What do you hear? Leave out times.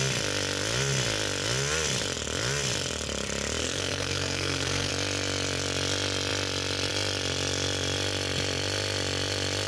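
Toyan FS-S100A single-cylinder four-stroke nitro engine running, holding a steady idle broken by quick throttle blips that rise and fall in pitch.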